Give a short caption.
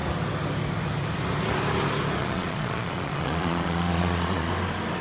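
Street traffic: motor vehicle engines running with a steady low hum, over general road noise.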